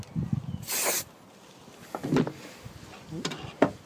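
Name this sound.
spray can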